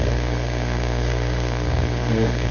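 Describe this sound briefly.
A steady, loud low electrical hum in the recording, like mains hum picked up by the microphone, with a man's voice speaking a few short words over it.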